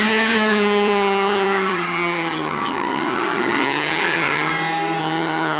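Racing motorcycles at full throttle, engines revving high. One comes through at the start, its note rising sharply and then slowly falling; a second note climbs about three and a half seconds in.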